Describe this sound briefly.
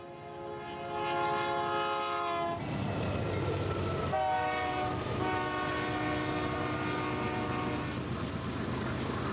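BNSF freight locomotives' multi-chime air horn sounding two long blasts.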